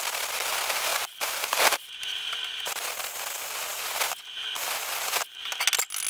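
Handheld plasma cutter cutting through steel plate: a loud hissing crackle that breaks off briefly several times and comes in short stretches near the end.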